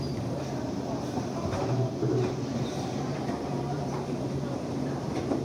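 Multivac R230 thermoforming packaging machine running, a steady low mechanical hum with scattered light clicks and clatter.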